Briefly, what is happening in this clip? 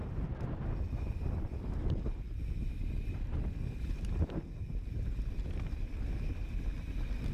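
Wind rushing over the microphone of a camera on a mountain bike ridden fast down dirt singletrack, mixed with the rumble of the tyres on the trail. A few short clicks and rattles from the bike come through it.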